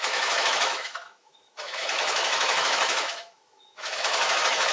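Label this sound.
sewing machine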